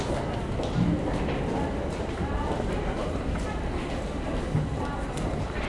Piata Uniri - Underground, Bucharest
Piata Uniri - Underground